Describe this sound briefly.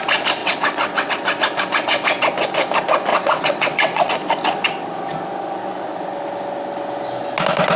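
A spoon scraping fast and evenly in a sieve, working blended guava and pineapple pulp so the juice runs through into a plastic jug. After a quieter stretch come two clusters of sharp clinks and taps on the sieve, and one knock.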